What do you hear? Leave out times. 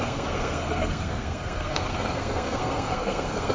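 Handheld butane canister torch burning steadily with a rushing hiss, its flame heat-tinting a chrome exhaust muffler.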